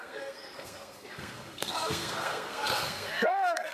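Gym hubbub of voices with a basketball bouncing on a hardwood court, then a loud, drawn-out shout whose pitch rises and falls near the end.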